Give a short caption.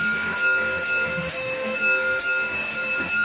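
Narrow-gauge 2-10-2 tank steam locomotive 99 1758-4 (DR class 99.73) running with a train while sounding its whistle in long multi-tone blasts.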